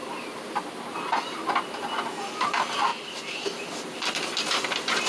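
Light plastic clicks and taps from a ring light's colour filter being handled and fitted onto the ring, coming at irregular moments, with a quick run of clicks a little past the middle.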